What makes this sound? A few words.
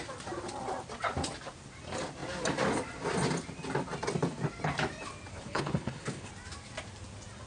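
wooden chair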